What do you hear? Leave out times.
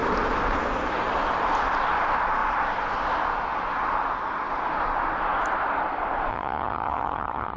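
An electric car driving past, with tyre and road noise swelling and fading away.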